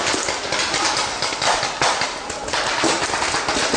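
Paintball markers firing in rapid, irregular pops, over the rustle of the camera-wearer moving through forest undergrowth.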